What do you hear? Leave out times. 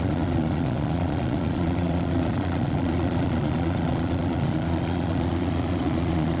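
Douglas A-26 Invader's Pratt & Whitney R-2800 radial engine running steadily at idle on the ground, propeller turning, with a deep even engine drone.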